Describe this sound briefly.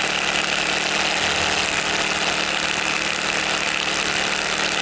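Brush cutter engine running steadily while its nylon-line cutter head spins 2.7 mm square nylon trimmer line against a rock.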